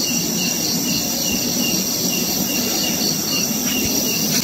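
Night insects, crickets among them, chirping: a steady high trill with a short, regular chirp repeating about two to three times a second.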